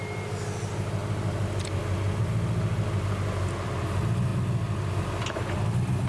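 Nissan Patrol GQ engine working under load as the four-wheel drive climbs a rock step. It grows louder from about one and a half seconds in, with several surges of throttle. A couple of sharp knocks come through as it clambers over the rock.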